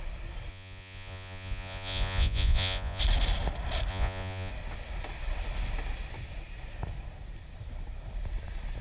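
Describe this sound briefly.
Wind buffeting the microphone over the low rumble of a boat trailer being backed across beach sand.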